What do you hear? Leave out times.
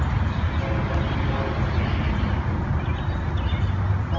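Low rumble of an approaching diesel freight train.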